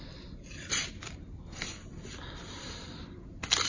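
Soft handling of trading cards and a foil booster pack, with a small knock about a second in and a quick run of crinkles from the foil wrapper near the end as the pack is picked up.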